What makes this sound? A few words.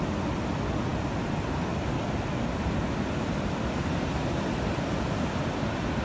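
wind and surf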